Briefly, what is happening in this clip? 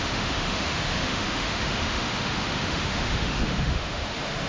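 Large waterfall plunging down a rock face: a loud, steady rush of falling water.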